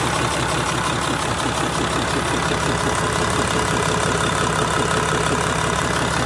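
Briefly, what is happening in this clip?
1997 Mitsubishi 6D16-2AT3 inline-six turbo diesel engine running on a test stand, idling steadily.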